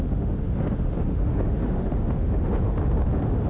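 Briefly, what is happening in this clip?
Strong wind buffeting the phone's microphone, a loud, steady rumble, with the wash of breaking surf beneath it.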